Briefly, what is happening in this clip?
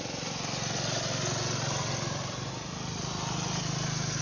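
A motor vehicle passing.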